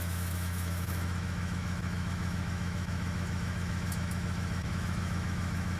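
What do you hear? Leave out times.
An engine-driven welding machine running steadily with a deep hum, under the crackle and hiss of a stick-welding arc laying a 6010 root pass.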